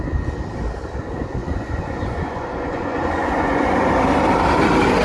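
A vehicle passing by: a low rumble that swells steadily to its loudest near the end, then begins to fade.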